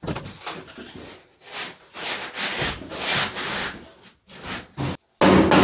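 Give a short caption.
Hammer blows on sheet metal being folded into a box over a length of angle iron.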